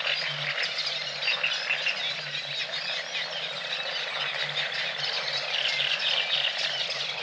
Zielonka Forest, Poland - Frog alarm - Trojanka Springs
early morning, peat-bog at Trojanka Springs; frogs get alarmed by an intruder and become really noisy; recorded with PCM-D100 and Clippy EM272 Stereo Microphones
powiat poznański, województwo wielkopolskie, Polska, 22 May 2021, 05:40